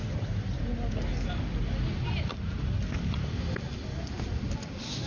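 Outdoor ambience: a steady low rumble with faint voices in the background, and two sharp clicks in the middle, about a second apart.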